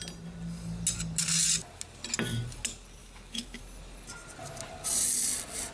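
Small workbench handling sounds: a sharp knock about two and a half seconds in as a wooden handle block is set against the knife on a steel plate, then a felt-tip marker scratching briefly across the wood as it traces the knife's tang, near the end.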